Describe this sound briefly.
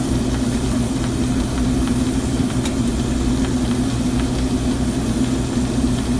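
Shrimp and mushrooms sizzling steadily in a frying pan, with a few faint pops.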